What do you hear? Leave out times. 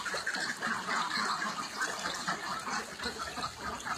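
A large flock of domestic ducks quacking continuously, many calls overlapping into a steady clamour.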